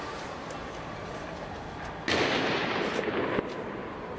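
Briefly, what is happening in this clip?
Loud, chaotic clash noise.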